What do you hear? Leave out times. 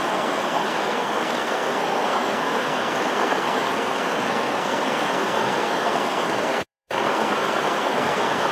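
Steady rain falling on leaves and branches, an even hiss throughout.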